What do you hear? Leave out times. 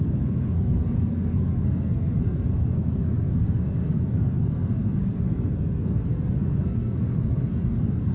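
Steady low cabin noise inside an Airbus A330 airliner on its descent, the hum of its Rolls-Royce Trent 700 engines and the rush of air past the fuselage heard from a passenger seat.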